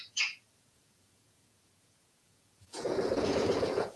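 African grey parrot giving two short, high chirps at the start, then about three seconds in, roughly a second of wing flapping as it flutters off the counter.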